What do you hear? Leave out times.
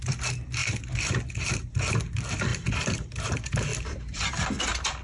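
Hard plastic parts of a fish-finder head unit and its mount being handled and worked loose. Rubbing and light clicks.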